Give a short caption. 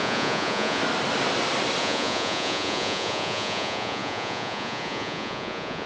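Boeing 767-300ER airliner on landing approach passing overhead.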